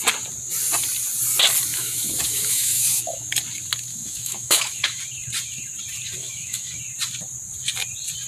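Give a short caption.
Steady high-pitched insect chorus.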